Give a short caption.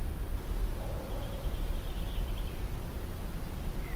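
Birds calling in three short bursts of chirps, one of them a brief trill, over a steady low background rumble.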